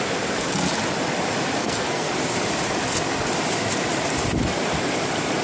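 Steady rush of flowing stream water, with a few faint clicks and one dull thump about three-quarters of the way through.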